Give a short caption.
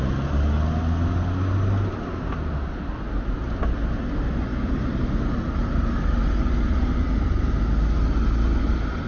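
Road traffic: cars and other motor vehicles running along the road.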